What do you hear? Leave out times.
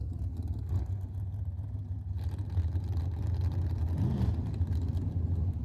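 Drag racing cars' engines.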